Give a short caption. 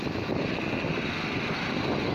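Wind rushing hard over the microphone while riding a moped, with the small motorbike engine running underneath.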